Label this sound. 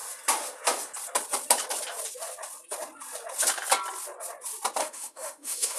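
broom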